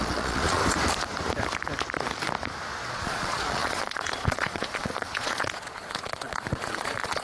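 Heavy rain and fast-flowing floodwater washing across a street, splashing around feet wading through it, with a dense, irregular patter of sharp taps throughout.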